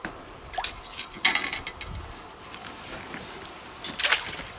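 Scattered rustles and light clatter as a collapsible mesh fishing keepnet with wire hoops is handled and pulled open, the loudest burst a little past three and a half seconds in.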